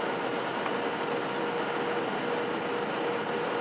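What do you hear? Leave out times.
Cabin noise of a Boeing 737-700 in flight, heard inside the cabin by the wing: a steady rush of air and CFM56-7B engine noise with a steady hum running through it.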